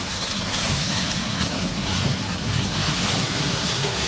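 Wind-driven heavy rain beating on a car's windshield and body, heard from inside the cabin as a steady, loud wash of noise with a low rumble underneath.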